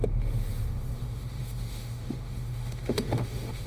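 Car cabin rumble from the engine and road, easing down after about a second as the car comes to a stop, with a few short clicks and knocks inside the car.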